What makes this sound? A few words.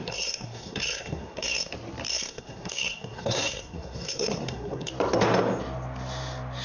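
ratchet wrench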